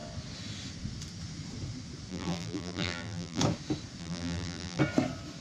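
A handful of knocks and scrapes as an iron frying pan is shifted on a wood-fired stove and firewood is pushed into the fire, ending in two sharp knocks with a short metallic ring. A steady low rush runs underneath.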